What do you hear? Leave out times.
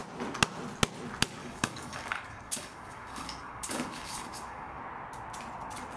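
White ceramic planter being chipped and broken apart with a metal tool: a series of sharp, irregular clinks and knocks as the tool strikes the pot.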